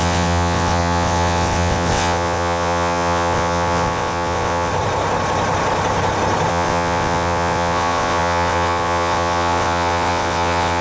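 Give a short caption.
Truck engine idling steadily.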